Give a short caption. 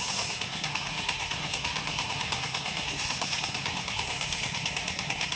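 Engine of a small portable hydraulic water well drilling rig running at a steady speed.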